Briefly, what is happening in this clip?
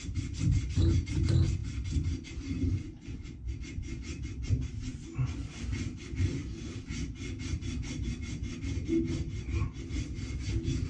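A 1/2-inch copper water pipe being scoured clean by hand with steady back-and-forth rubbing strokes and a few short breaks, cleaning the copper bright before it is cut and soldered.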